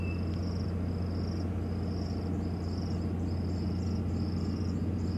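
An insect chirping in the background: short, high, buzzing chirps of about half a second each, repeating steadily, over a constant low hum. A brief thin whistle sounds near the start.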